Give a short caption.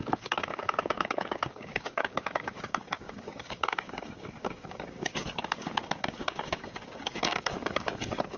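Screws being backed out by hand from a carbon-fibre side skirt, heard close up: irregular small clicks and taps of the tool, screws and panel.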